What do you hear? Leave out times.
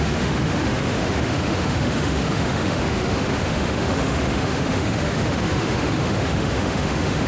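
Mountain waterfall cascading over rock slabs: a loud, steady rush of white water.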